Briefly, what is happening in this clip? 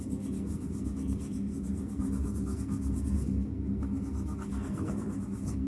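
Coloured pencil scratching on paper in repeated shading strokes, over a steady low hum.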